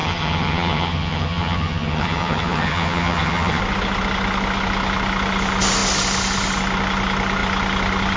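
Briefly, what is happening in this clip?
2007 Sterling LT9513 quad-axle dump truck's diesel engine running.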